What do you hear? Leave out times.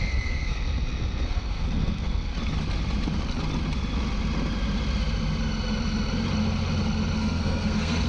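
Triumph Tiger 800 XCX's three-cylinder engine running under way on a dirt trail, its note rising and falling as the throttle opens and closes.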